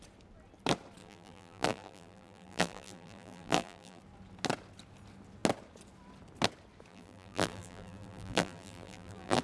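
Soldiers' boots stamping in unison on stone paving in a slow ceremonial march, one sharp stamp about every second.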